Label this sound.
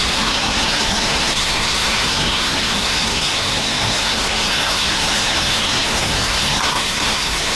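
knife chopping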